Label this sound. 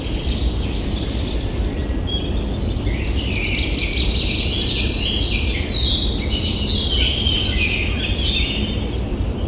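birds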